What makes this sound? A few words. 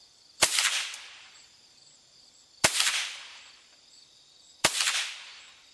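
rifle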